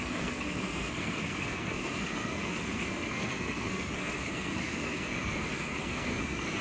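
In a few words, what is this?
water splashing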